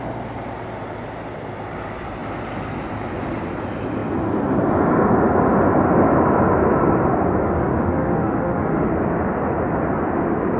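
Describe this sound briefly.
Airbus A340-600 airliner's four Rolls-Royce Trent 556 turbofan engines in a steady rushing drone as it lands and rolls out along the runway.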